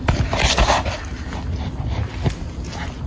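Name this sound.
truck hood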